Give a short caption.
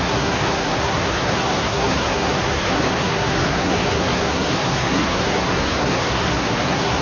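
Tall waterfall falling with a steady, even rush of water.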